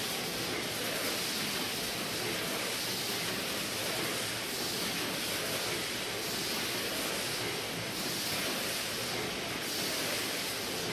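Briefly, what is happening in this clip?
Sejin Tech ST-8A1D rotary pouch packing machine and multihead weigher running: a steady, loud machinery hiss with faint regular ticking in the high range as bags are filled, sealed and dropped onto the conveyor.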